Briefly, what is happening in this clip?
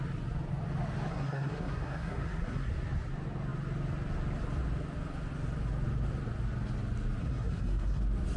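City street traffic noise: a steady low rumble of road traffic.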